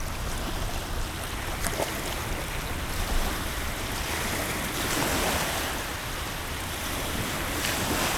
Wake builds as tanker passes, New Orleans, Louisiana - Building Wake
CA-14(quasi binaural) > Tascam DR100 MK2
New Orleans, LA, USA